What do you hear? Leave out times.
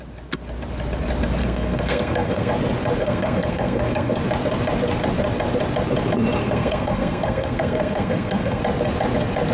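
Small 3D-printed low-temperature Stirling engine running.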